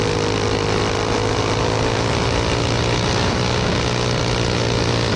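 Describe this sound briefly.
Racing go-kart engine at full speed, heard from on board.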